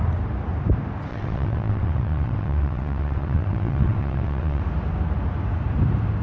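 Steady low rumble of a towboat's diesel engines driving it upstream, with a single sharp thump about a second in.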